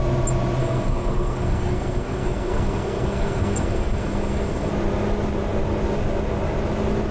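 Twin Mercury Verado 300 hp V8 outboards running steadily at speed, loud, with the mufflers bypassed so the exhaust exits out the side and the V8 note is heard.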